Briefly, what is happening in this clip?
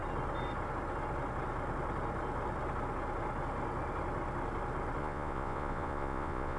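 Semi-truck's diesel engine idling steadily while the truck is stopped, heard from inside the cab, with a thin steady tone above the engine hum.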